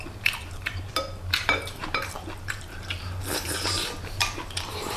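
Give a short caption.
A person chewing and eating stir-fried pork kidney, with chopsticks clicking irregularly against porcelain bowls. A steady low hum runs underneath.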